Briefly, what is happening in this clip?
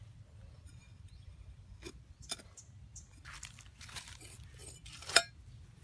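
Small metal blade digging and scraping into packed soil, the dirt crunching.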